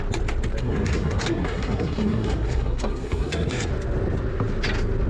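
Fishing boat's engine running with a steady low rumble, with irregular clicks and knocks over it.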